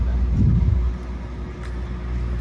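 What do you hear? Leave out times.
A steady low mechanical drone, like a motor running nearby, with a couple of brief low bumps and faint voices.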